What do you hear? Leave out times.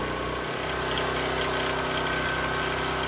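Small gas engine of a Built-Rite hydraulic log splitter running steadily and driving its pump, its note shifting several times as the ram takes and releases load while splitting logs.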